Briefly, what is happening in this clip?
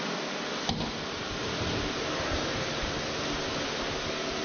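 Steady hum and rushing hiss of hot-water washing equipment running.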